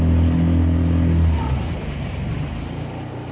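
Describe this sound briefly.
Small outboard motor running under way, a steady engine drone.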